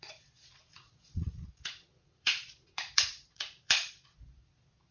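Sharp plastic clicks and knocks as a Parkside cordless impact wrench is handled and its switches are worked: a low thump after about a second and a half, then about five sharp clicks in quick succession. The motor does not run.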